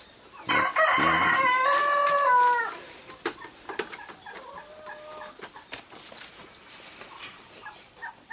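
A rooster crowing: one loud crow about half a second in, lasting about two seconds and falling in pitch at its end. A fainter call follows around four and a half seconds in, then a quick run of clucks near the end.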